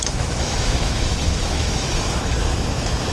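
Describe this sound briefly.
Steady outdoor wind rumble on the microphone.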